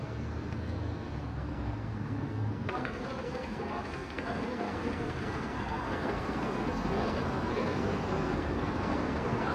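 A vintage tractor engine idling low and steady, which breaks off about two and a half seconds in. After that comes a busy street ambience: a murmur of people's voices over general outdoor noise, slowly growing louder.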